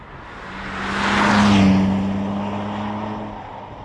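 BMW Z4 coupe's straight-six engine and tyres driving past. The sound swells to a peak about one and a half seconds in, then the engine note drops slightly and fades as the car goes away.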